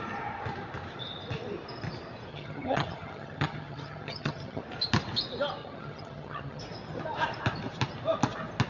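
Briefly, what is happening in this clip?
A basketball bouncing on a hard outdoor court, irregular thuds through a pickup game, mixed with players' shouts.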